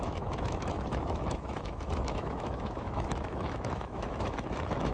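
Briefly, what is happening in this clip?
Wind rushing over and buffeting the microphone of a camera held out of a moving vehicle's window, with road noise beneath and frequent crackles from the gusts.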